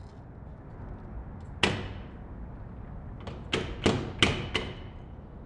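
A locked glass shop door clunking against its lock as it is pulled: one sharp clunk about one and a half seconds in, then a quick run of four or five rattling clunks with a short metallic ring.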